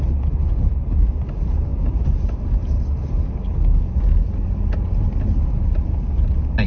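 Car interior noise while driving: a steady low rumble of engine and tyres on the road, heard from inside the cabin.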